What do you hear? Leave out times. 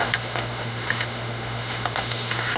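A spoon stirring hot oil into flour in a glass bowl: scattered clinks and taps of the spoon against the glass.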